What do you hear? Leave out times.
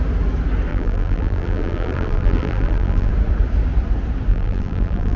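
Steady city traffic rumble.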